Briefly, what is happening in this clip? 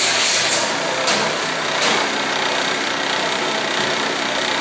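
Wood lathe running with sandpaper held against the spinning wooden baluster: a steady sanding hiss over the lathe's motor hum.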